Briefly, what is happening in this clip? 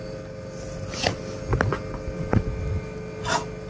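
Hands handling wiring and a computer power supply's circuit board: soft rubbing and rustling with a few light clicks.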